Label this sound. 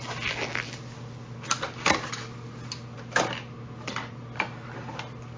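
room noise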